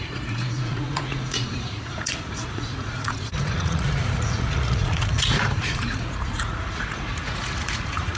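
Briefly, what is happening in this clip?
Close-miked chewing and biting of fried perch, with scattered sharp crunches and mouth clicks.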